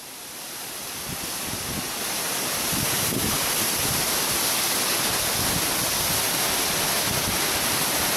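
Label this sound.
wind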